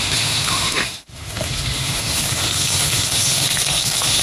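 Small fish with roe frying in hot oil in a wok over a campfire: steady sizzling with scattered crackles. The sound cuts out briefly about a second in, then grows louder toward the end.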